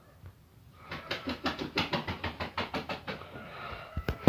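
A quick run of light taps or clicks, about eight a second for some two seconds, then a couple of sharper knocks near the end, the last one the loudest.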